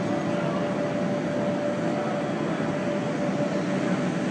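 Steady background din of a large exhibition hall: a constant hum and hiss, with one faint steady tone running through it.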